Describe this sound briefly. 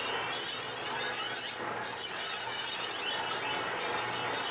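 Steel katana blade being ground.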